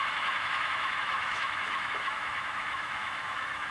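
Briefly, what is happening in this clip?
Model locomotive sound decoder playing a turbocharged ALCO 251 diesel prime mover at idle with the throttle closed, a steady rattling engine sound through a small onboard speaker.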